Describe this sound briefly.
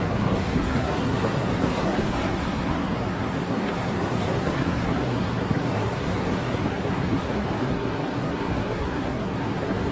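Ocean surf washing on a beach: a steady, even rush of breaking water with no distinct single waves standing out.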